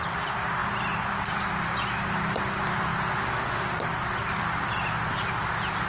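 Two sharp knocks about a second and a half apart, with a fainter one before them, over a steady outdoor hiss and low hum.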